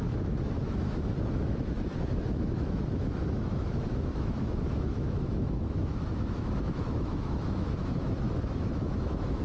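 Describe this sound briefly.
Loud, steady wind buffeting the microphone: a dense, unbroken rumble.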